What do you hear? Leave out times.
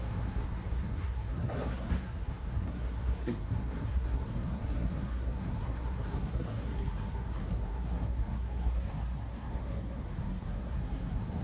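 Heavy, steady rumble inside the nose of a B-29 Superfortress rolling out along the runway after landing: its four radial engines throttled back, with airframe and wheel noise.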